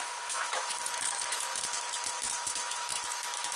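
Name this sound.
ratchet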